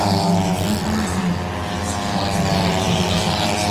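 Two sand-track racing motorcycles, 500 cc single-cylinder methanol engines, running hard as they sweep through the bend and pull away. The engine notes are loud and continuous, with the overlapping pitches of the two bikes.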